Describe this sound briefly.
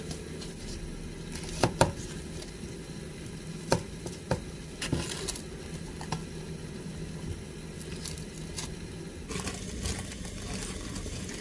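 Hands working seasoned ground beef in a bowl and shaping it into patties.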